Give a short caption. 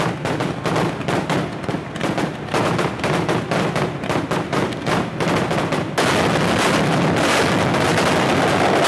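Mascletà: strings of firecrackers go off in quick succession, a rapid barrage of sharp bangs.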